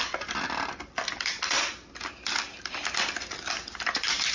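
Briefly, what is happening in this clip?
Plastic blister packaging of a toy crinkling and crackling as it is handled and pried open by hand, with irregular snaps.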